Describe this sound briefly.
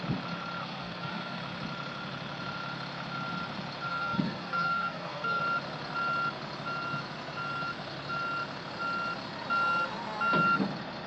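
2007 Freightliner M2 106 truck's Caterpillar C7 six-cylinder diesel running steadily.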